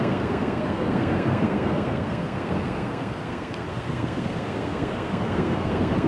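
Steady rushing noise of wind buffeting the microphone of a camera hung from a kite, mixed with surf breaking below.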